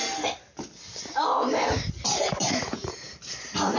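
A child's voice making short breathy noises, several separate bursts with no clear words.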